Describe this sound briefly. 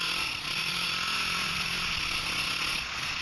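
Dirt bike engine running under way on a forest trail, its pitch rising and falling constantly with the throttle.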